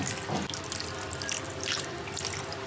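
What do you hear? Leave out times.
Wet squelching as a hand kneads marinated meat in a metal pot.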